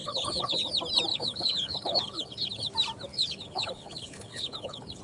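A group of young domestic chicks peeping continuously: a dense stream of short, high-pitched peeps, each dropping in pitch, many overlapping at once. The peeping thins a little near the end.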